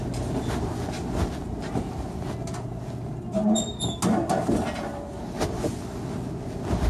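A cluster of sharp knocks and clatter with a short squeak about three and a half seconds in, over a steady background hum.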